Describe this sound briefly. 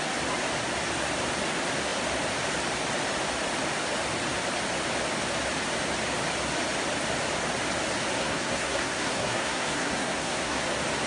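Heavy rain falling steadily on rooftops and trees: a loud, even hiss with no let-up.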